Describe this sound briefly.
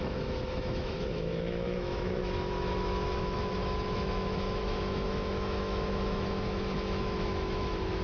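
Aprilia Tuono V4 Factory's V4 engine running hard at racing speed, with wind rushing over the front-mounted camera.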